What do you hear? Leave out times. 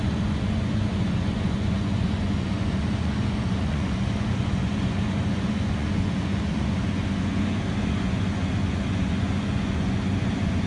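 Light seaplane's piston engine and propeller running steadily in cruise flight, heard from inside the cabin as a loud, even low drone.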